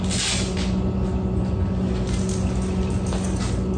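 Steady low hum of a quiet room, with a brief rustle about half a second in and a few faint light clicks later, as a puppy's nylon harness is taken off and dropped.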